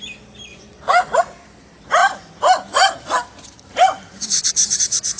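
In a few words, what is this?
animal call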